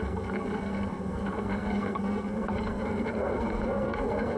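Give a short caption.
Wind buffeting the microphone of a handlebar-mounted camera on a moving bicycle, with steady road rumble and many small clicks and rattles.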